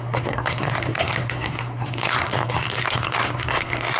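Foil wrapper of a Pokémon TCG Rebel Clash booster pack crinkling as it is handled and torn open by hand, in irregular crackles that grow louder about two seconds in.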